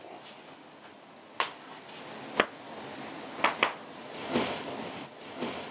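A person's joints cracking during a morning stretch: four sharp cracks in the first two-thirds, the last two close together. A rustle of quilt being handled follows near the end.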